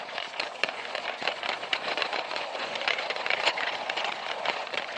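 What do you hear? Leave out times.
Battery-powered Plarail toy train running on plastic track, heard from a camera riding on it: a steady rattling run of motor and gears with many sharp clicks from the wheels on the track.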